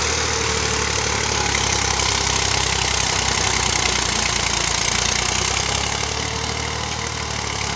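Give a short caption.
Massey Ferguson tractor engine running steadily under load while pulling a tine cultivator through wet soil, with a knocking clatter.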